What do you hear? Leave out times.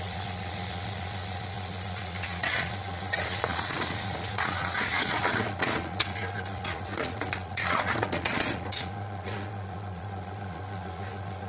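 Curry sizzling and frying in a metal pan.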